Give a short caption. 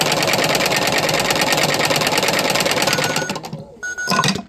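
Toy washing machine's small electric motor running steadily with a fast, even buzzing rattle as its drum spins paper prisms.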